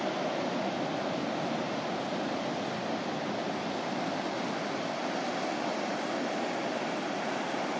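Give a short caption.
Ocean surf: waves breaking and washing toward shore in a continuous, steady rush.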